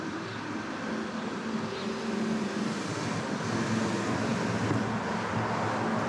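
Road traffic: a passing car's engine and tyre noise swells over a few seconds and stays up, over a steady low hum.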